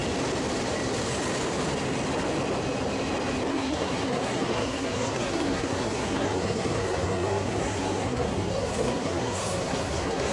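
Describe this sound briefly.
Freight train cars rolling past, a loud, steady rumble of steel wheels on the rails.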